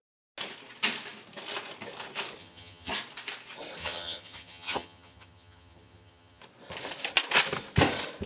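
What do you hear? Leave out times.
A ballpoint pen writing on paper against a hard tabletop, in quick scratchy strokes and taps, with paper rustling.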